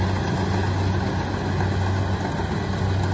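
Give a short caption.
Kubota DC-70 Plus rice combine harvester running steadily while cutting and threshing: the diesel engine and machinery keep up a constant drone with an even, low throb.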